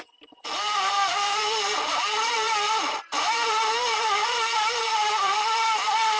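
Corded electric drill with a hole saw boring the doorknob hole through a wooden door. The motor runs steadily under load, its pitch wavering slightly as it cuts, stops for an instant partway through and then runs on. Two short clicks come just before it starts.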